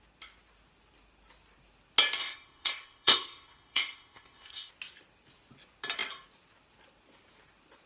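Metal spoon and fork clinking and scraping against a ceramic plate while scooping rice and meat: a run of sharp clinks with a short ring, most of them between about two and six seconds in.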